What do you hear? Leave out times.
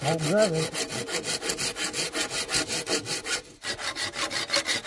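Hand saw cutting through a thick green bamboo culm in fast, even back-and-forth strokes.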